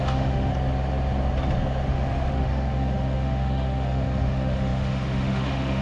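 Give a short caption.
A 6,000-pound diesel mini excavator runs steadily at working throttle while digging, its engine a constant low drone. A few faint clicks come through over the engine.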